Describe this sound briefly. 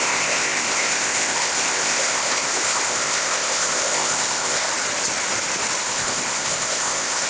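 Hailstorm: hailstones and heavy rain pelting the street and pavement, a loud, steady, dense hiss with no letup.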